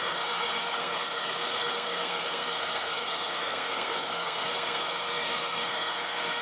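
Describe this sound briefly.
LowRider 3 CNC router milling a 6061 aluminium plate with a small end mill: the spindle runs with a steady high-pitched whine over the constant noise of the cut.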